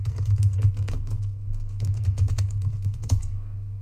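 Fast typing on a computer keyboard, a quick run of key clicks that ends with a last sharper click about three and a half seconds in. A steady low hum runs underneath.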